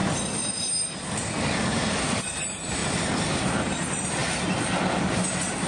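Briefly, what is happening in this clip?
Freight train cars rolling past, steel wheels rumbling on the rails with a high-pitched wheel squeal over the noise.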